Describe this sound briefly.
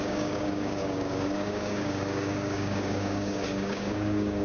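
Troy-Bilt TB360 walk-behind lawn mower running steadily as it is pushed across the lawn bagging leaves.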